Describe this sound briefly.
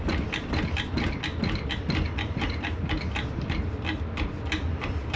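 Ratchet wrench clicking in quick, regular strokes as it is worked back and forth to back out a broken, rusted bolt from a tractor manifold.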